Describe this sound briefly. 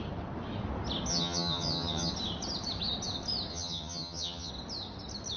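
Songbirds chirping in fast, dense runs of high notes.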